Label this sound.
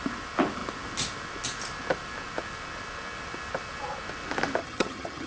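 cat paws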